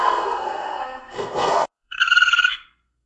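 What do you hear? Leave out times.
Wild animal sounds.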